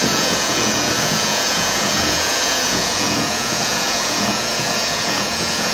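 Electric hand mixer running steadily at a constant speed, its beaters churning dry flour and cocoa into thick chocolate cake batter.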